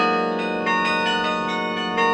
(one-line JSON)
{"title": "Lieu-dit Les Pres Du Roy, Le Quesnoy, France - Le Quesnoy - Carillon", "date": "2020-06-14 10:00:00", "description": "Le Quesnoy - Carillon\nMaître carillonneur : Mr Charles Dairay", "latitude": "50.25", "longitude": "3.64", "altitude": "132", "timezone": "Europe/Paris"}